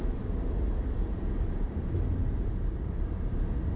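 Car driving, heard from inside the cabin: steady engine and tyre noise, mostly a low rumble with no sudden events.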